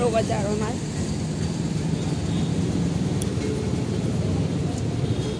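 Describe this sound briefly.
Busy street-market ambience.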